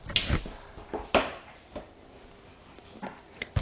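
A USB-C cable plug being handled and pushed into a laptop's side port: a few faint clicks and knocks, the sharpest about one and a half seconds in.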